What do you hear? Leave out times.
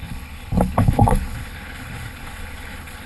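A motorcycle engine idles with a low, steady hum.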